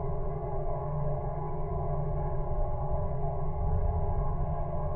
Panevėžys, Lithuania, under the bridge, railings
Geophone on some railings under the bridge. Drone is the tone!